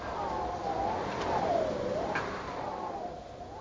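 Strong mountain-summit wind howling, its pitch slowly wavering up and down over a steady rush.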